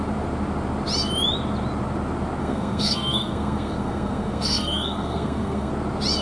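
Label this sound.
greenfinch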